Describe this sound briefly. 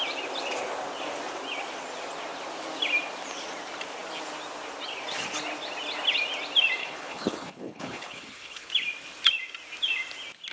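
Many bees buzzing in a flowering holly tree, a steady hum, with small birds chirping again and again over it.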